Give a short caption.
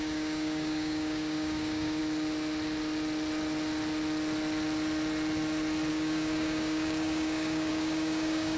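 Electric motor and propeller of a foam RC plane in flight, heard close up from on board: a loud, steady whine at one constant pitch with overtones, over a hiss of rushing air.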